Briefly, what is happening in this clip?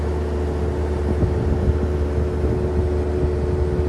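Bobcat skid-steer loader's diesel engine running steadily under load, driving a hydraulic rotary sweeper brush that scrubs grit off a gravel base course.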